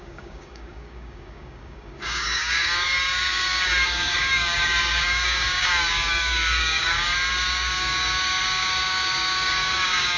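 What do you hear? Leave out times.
Handheld rotary tool with a burr starting up abruptly and running with a high whine, its pitch dipping now and then as it cuts into green jewellery carving wax.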